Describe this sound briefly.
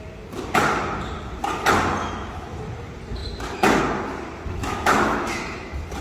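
Squash rally on a glass court.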